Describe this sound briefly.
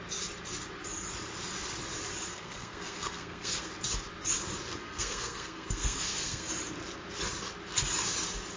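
Silicone spatula stirring and scraping thick oatmeal cookie dough around a stainless steel mixing bowl, in many short, irregular strokes.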